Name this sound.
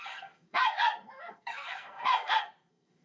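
dog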